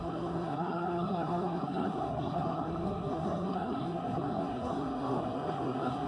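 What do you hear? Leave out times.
New Flyer D40LF diesel transit bus under way, heard from inside the passenger cabin: engine and drivetrain running steadily.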